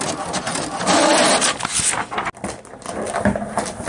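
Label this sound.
hair dryer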